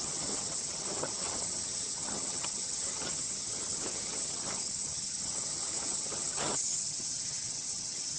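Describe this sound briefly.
Steady high-pitched drone of cicadas.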